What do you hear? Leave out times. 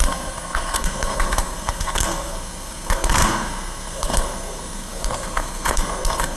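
Irregular small metallic clicks and taps as fingers work the gears, levers and cam of an opened Solari flip clock's mechanism.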